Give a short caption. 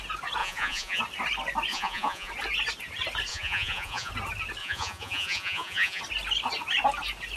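A flock of ducklings peeping continuously in many overlapping short high calls while they feed.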